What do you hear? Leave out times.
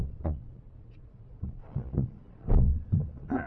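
Car doors shutting, heard from inside the cabin.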